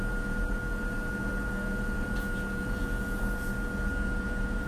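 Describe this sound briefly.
Hakone Tozan Railway Moha 1 electric car standing still, its on-board equipment giving a steady hum with a thin high whine.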